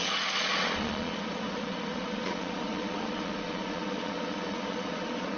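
TIG welding torch at a mild-steel bracket: a sudden hiss about a third of half a second in that fades over about a second, then a thinner high hiss that stops near the end. A faint steady electrical hum runs underneath.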